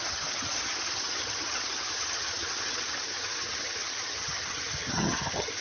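Small stream rushing steadily over rocks. A few low thuds come near the end.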